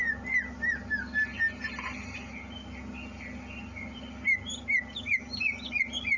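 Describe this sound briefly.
Greater green leafbird (cucak hijau) singing in long runs of quick, varied chirps and whistles.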